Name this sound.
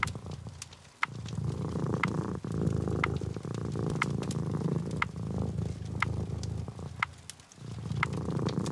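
cat purr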